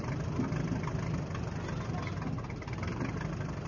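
Vintage farm tractor engine running at a slow idle with a steady, even firing beat.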